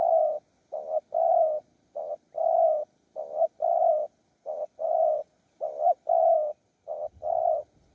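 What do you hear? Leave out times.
Spotted doves cooing.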